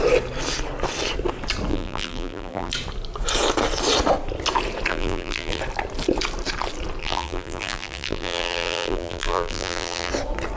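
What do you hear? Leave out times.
Close-miked eating: chewing and crunching raw cucumber and green chilli with mouthfuls of rice and meat, many short wet clicks and crunches coming irregularly.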